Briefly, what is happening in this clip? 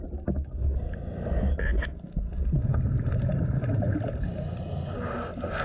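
Boat hull being scrubbed underwater by hand with a cleaning pad: an irregular, continuous scraping rasp as the growth is worked off the bottom, with the gurgle of scuba exhaust bubbles now and then.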